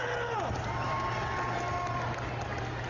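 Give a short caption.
Busy indoor volleyball gym: volleyballs being hit and bouncing on the court amid crowd chatter and shouts from players and spectators, over a steady low hum, with the echo of a large hall.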